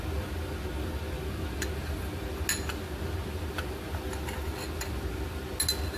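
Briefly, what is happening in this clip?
A metal spoon clinking and tapping against a glass jar and glass bowl as flour is scooped into the sourdough starter.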